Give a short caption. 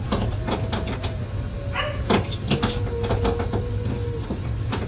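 Irregular clicks and knocks of things being handled, someone fumbling to plug in a laptop charger, over a steady low hum.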